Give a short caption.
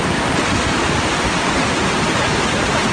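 Fast, turbulent mountain river rushing over rocks: a steady, unbroken wash of whitewater.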